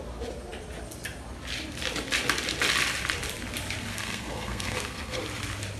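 Loose potting substrate poured from a plastic pot into a plastic planter: a faint rustling hiss with small crackles, thickest from about one and a half to three and a half seconds in.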